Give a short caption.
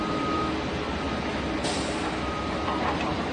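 Bulldozer's diesel engine running steadily.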